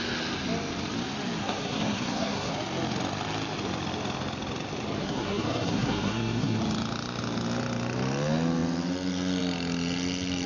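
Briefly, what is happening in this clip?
Radio-controlled scale model aircraft engines.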